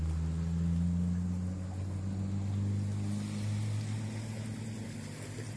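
Low, steady drone of a boat engine out on the water, its pitch shifting slightly over the seconds.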